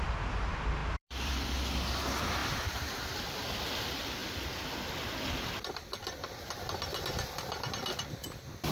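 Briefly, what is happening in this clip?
Narrowboat diesel engine running steadily with a low hum, under wind and water noise, across several abrupt cuts.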